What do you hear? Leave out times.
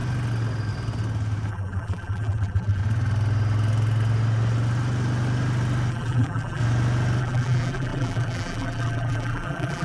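Polaris ATV engine running steadily as the quad drives along a dirt track.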